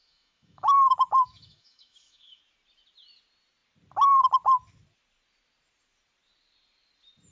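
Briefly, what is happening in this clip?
Zebra dove (perkutut) cooing.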